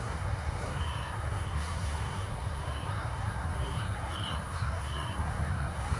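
Small birds chirping, a string of short repeated notes about every half second with a few higher swooping calls, over a steady low rumble.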